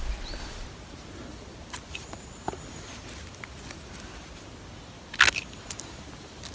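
Hands cutting chanterelle mushrooms with a small knife among moss and forest litter: soft rustling and a few small clicks, with one sharp crackle about five seconds in.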